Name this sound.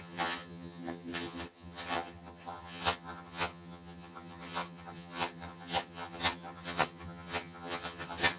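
scissors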